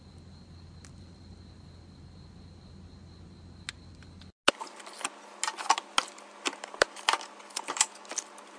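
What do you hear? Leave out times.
Slime being poked, pressed and squished, a run of short sticky clicks and pops.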